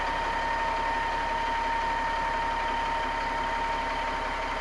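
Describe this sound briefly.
Marmon 57P semi truck's diesel engine running as the truck creeps around, with a steady high whine over the engine note.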